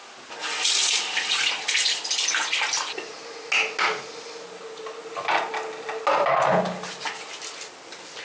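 Bathroom tap running into a sink and hands washing in the water, with two sharp clicks about three and a half seconds in as a face-cleanser bottle is handled, and a loud splash about six and a half seconds in.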